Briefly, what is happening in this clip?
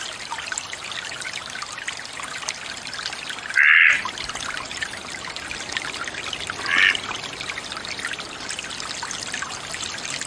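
Mallard ducks quacking over a steady trickle of water: scattered single quacks.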